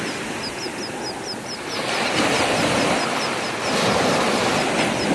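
Water rushing and churning past a moving boat, with engine noise under it, a steady loud rush. A rapid run of faint high chirps, about five a second, runs through it, pausing briefly about one and a half seconds in.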